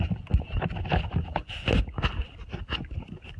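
Irregular clicks and knocks of a phone being handled and screwed onto an adapter on a paddle, the fumbling right at the phone's microphone; the loudest knock comes about one and a half seconds in.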